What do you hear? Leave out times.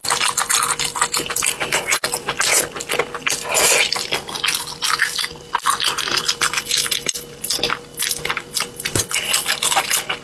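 A person chewing and biting mouthfuls of spicy braised fish close to a clip-on microphone, with a steady stream of irregular sharp mouth clicks and smacks.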